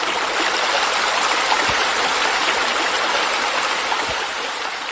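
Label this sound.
water feature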